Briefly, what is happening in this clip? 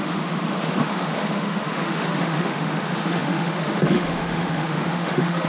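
Fleece cage liners being handled and smoothed down by hand, with a few soft knocks, over a steady low hum.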